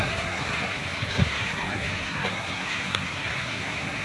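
Fast-flowing muddy floodwater rushing through a flooded street: a steady wash of noise, with a brief low bump about one and a half seconds in.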